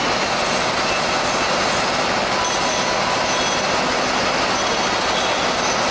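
Steady, even running noise of a bus heard from the driver's seat, the engine and air-conditioning blowing with no change in level.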